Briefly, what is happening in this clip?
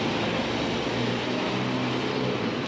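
City street ambience with cars passing on a cobbled street.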